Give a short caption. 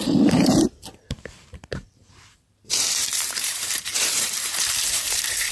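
Dry fallen leaves crushed and crumbled by hand into garden soil.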